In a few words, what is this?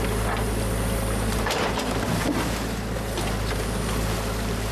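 excavator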